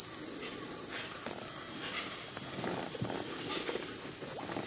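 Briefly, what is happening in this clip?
Steady high-pitched chorus of insects, an unbroken shrill drone.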